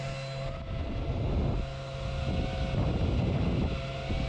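Upgraded exhaust fan of an Xtool F1 Ultra laser engraver running steadily, a whir with several steady tones. From about a second in, its exhaust air rushes over the vane anemometer held at the outlet, adding a rough buffeting.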